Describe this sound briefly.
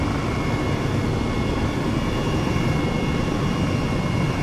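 Helicopter in flight, its engine and rotor making a constant, steady noise: a low rumble with a high whine on top.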